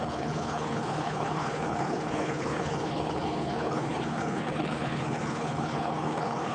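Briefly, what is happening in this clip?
Kubota L6060 tractor's four-cylinder diesel engine running steadily at high throttle.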